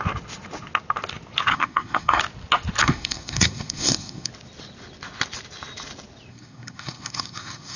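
Oil filler cap on a 2007 Mercury 115 hp outboard being twisted loose and pulled off to vent the crankcase while the oil drains: a run of clicks and scrapes with one sharp click a little past halfway through the first half, then a few faint clicks.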